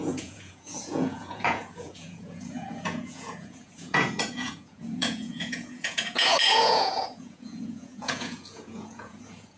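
Metal serving spatula scraping and clinking against the baking dish and a ceramic plate as a portion of potato gratin is cut out and slid onto the plate. Scattered light clicks and scrapes, with the loudest, longer scrape about six and a half seconds in.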